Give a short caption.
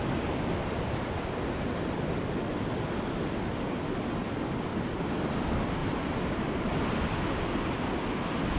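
Sea surf breaking and washing up the beach, a steady roar of noise mixed with wind buffeting the microphone.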